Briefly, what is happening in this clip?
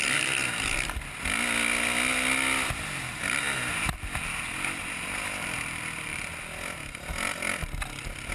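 Dirt bike engine revving hard and dropping back over and over as the rider works through the gears on a motocross track, heard from a helmet-mounted camera over a steady rushing noise, with a few sharp knocks.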